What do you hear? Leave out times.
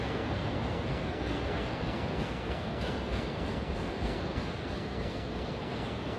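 Container freight wagons of a long freight train rolling steadily past on broad-gauge track, their wheels making a continuous rolling noise on the rails.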